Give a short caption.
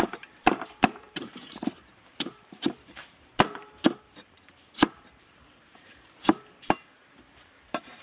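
Cleaver chopping garlic and galangal on a thick round wooden chopping block.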